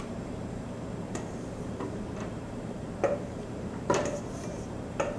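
Wooden spoon knocking and scraping against a stainless steel mixing bowl as pear filling is scraped out into a glass baking dish: a handful of separate knocks, the loudest near the end, some leaving the bowl ringing briefly.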